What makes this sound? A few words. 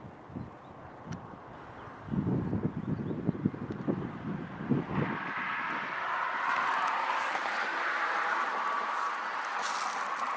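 wind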